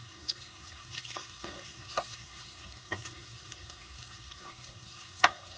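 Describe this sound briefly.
Pork belly pieces frying in oil with chopped garlic and onion in a nonstick pan, sizzling steadily while a wooden spatula stirs them. Sharp, irregular clicks and pops sound throughout as the spatula scrapes and knocks the pan and the fat spatters.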